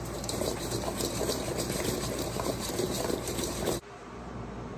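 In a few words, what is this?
potatoes in bowl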